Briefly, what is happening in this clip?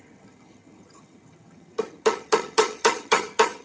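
A goat trotter bone rapped repeatedly on a stainless steel plate.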